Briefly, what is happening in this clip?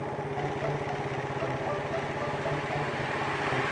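Street traffic: a motor vehicle engine runs steadily nearby.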